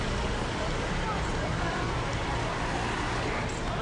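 Steady street traffic noise: car engines and tyres running on an open road, with faint voices of passers-by.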